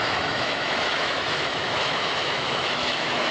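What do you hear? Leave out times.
Jet airliner's engines at takeoff power.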